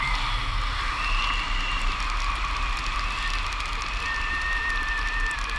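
Airflow buffeting the action camera's microphone in paraglider flight: a steady low rumble of wind noise, with faint thin whistling tones that drift slightly in pitch.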